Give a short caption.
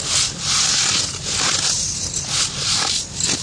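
Blocks of dyed baking soda being crushed and crumbled between the fingers into loose powder: soft, irregular crunching and crackling.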